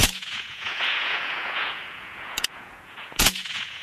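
Two rifle shots about three seconds apart at a wolf, each followed by a lingering echo; a light click comes between them.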